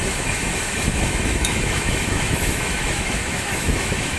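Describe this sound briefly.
Passenger train running on the track: a steady rumble of wheels and coach.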